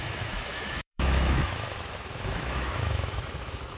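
Road traffic: passing vehicle and motorcycle engines under a steady noisy hiss, with uneven low rumble of wind on the microphone. The sound drops out completely for a moment about a second in, then resumes.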